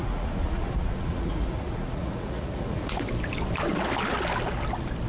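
Fish scraps dropped into the canal, then a fish striking at them at the surface: a sharp splash about three seconds in, followed by a bigger splash just before four seconds.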